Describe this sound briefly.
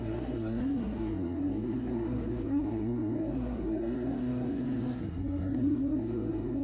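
KTM 350 SX-F single-cylinder four-stroke motocross engine being ridden hard on a dirt track, its pitch rising and falling over and over with throttle and gear changes.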